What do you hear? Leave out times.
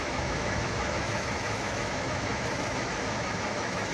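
Steady whirring of a small two-wheeled Quarky robot's electric drive motors as it drives along.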